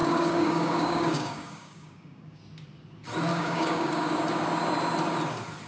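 Electric hand blender running in a jug, blending watermelon, with a steady motor whine. It shuts off about one and a half seconds in, starts again after a pause of about two seconds, then winds down near the end.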